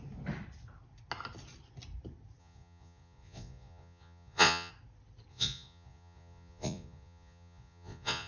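Scattered clicks and light knocks of kitchen things being handled, about nine in all, the loudest about halfway through; the blender's motor is not running.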